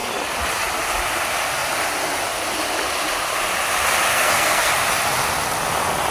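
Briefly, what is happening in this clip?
Sea surf washing in steadily against the shore.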